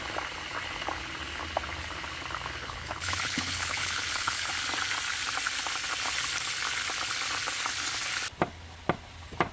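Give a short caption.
Kitchen knife chopping onion on a wooden cutting board, a run of sharp taps that come faster and faster.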